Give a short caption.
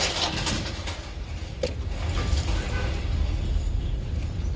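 Car cabin road noise while driving slowly: a steady low rumble of engine and tyres, with a few knocks.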